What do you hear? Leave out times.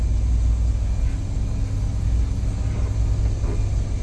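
Vehicle engine running under load with tyre and road rumble on a loose volcanic-gravel track, heard from inside the cab.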